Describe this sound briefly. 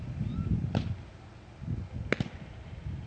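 Aerial fireworks going off: more than a dozen sharp pops and cracks at irregular intervals, over a low rumbling noise.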